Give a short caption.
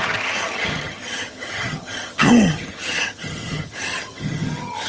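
Congregation applauding.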